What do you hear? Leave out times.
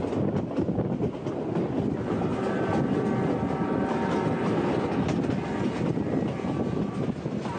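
Passenger train running at speed, heard at an open coach window: wheels clattering over the rails and the coach rattling.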